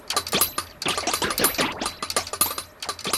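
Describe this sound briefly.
Clock mechanism running, with rapid, uneven clicking over a steady low hum.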